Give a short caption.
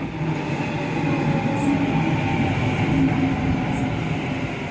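Sydney Trains Waratah double-deck electric train arriving at a platform.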